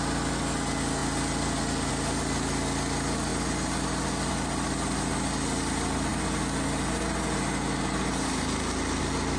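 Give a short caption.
Wood-Mizer LT15 band sawmill's engine running steadily as its band blade cuts lengthwise through a pine log.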